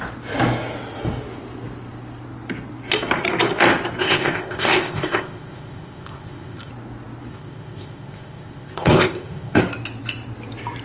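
Clatter of hard objects being handled: a run of sharp knocks and clinks starting about three seconds in and lasting about two seconds, then two sharp knocks near the end.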